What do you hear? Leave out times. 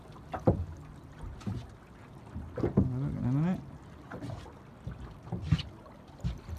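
Knocks and bumps aboard a small fishing boat at sea over faint water noise.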